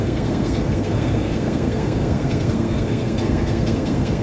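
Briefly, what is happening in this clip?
Steady low rumble of a ship under way: engine drone with the wash of sea water, unchanging throughout.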